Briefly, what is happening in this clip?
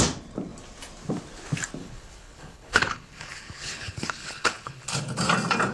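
Split firewood logs knocking and clunking as an armload is set down and handled at a wood cookstove.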